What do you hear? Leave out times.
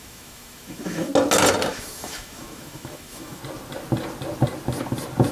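Router table fence being slid along the table by hand, driving a friction-wheel mechanical readout, with a steady run of light regular ticks and scattered knocks.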